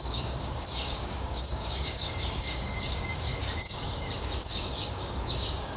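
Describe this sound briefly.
Small birds chirping, short high calls repeated irregularly, over a low steady outdoor rumble.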